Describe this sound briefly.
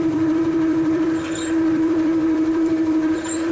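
A freshly reground 13 mm twist drill is boring into a workpiece on a Weiler Matador lathe turning at 240 rpm, hand-fed from the tailstock.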